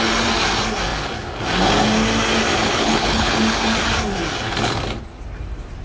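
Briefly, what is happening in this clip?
Small electric blender running, puréeing half a tomato in water.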